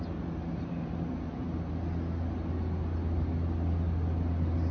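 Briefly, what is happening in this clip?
Shin-Keisei electric train standing at the platform with a steady low hum.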